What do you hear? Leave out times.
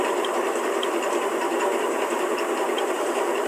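Steady hiss-like background noise with faint, scattered small clicks.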